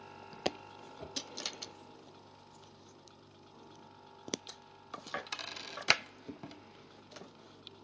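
Small plastic building-brick pieces clicking and rattling as toy wheels are pressed onto their axles: scattered sharp clicks with a denser run of clicks about five to six seconds in, over a faint steady hum.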